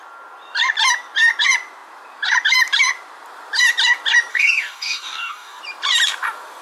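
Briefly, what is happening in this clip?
Blue jay vocalizing.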